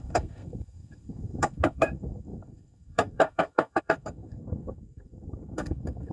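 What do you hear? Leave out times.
Rusted metal parts of a submersible well pump being scraped by hand in stretches that start and stop, with clusters of short, ringing metallic clinks between them.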